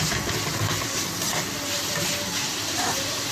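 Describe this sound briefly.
Sliced onions and freshly added chopped tomatoes sizzling in oil in a non-stick kadai, stirred with a metal spatula that clicks and scrapes against the pan again and again over a steady frying hiss.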